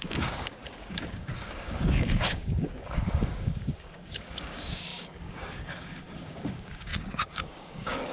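Handling noise as a spinning rod and reel is picked up off a dock and readied to cast: low thumps about two seconds in, a brief hiss around five seconds, and a few sharp clicks near the end.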